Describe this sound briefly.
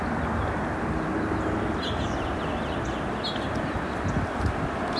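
Steady wind noise, with small birds giving a few short, high chirps now and then.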